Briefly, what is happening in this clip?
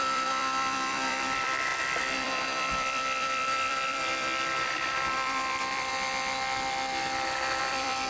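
Creality Ender 3 3D printer running: a faint electric whine of the stepper motors and fans, made of several steady tones that come and go as the print head moves.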